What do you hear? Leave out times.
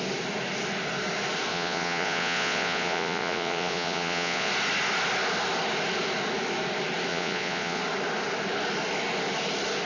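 AV-8B Harrier's Rolls-Royce Pegasus turbofan running at high thrust as the jet hovers.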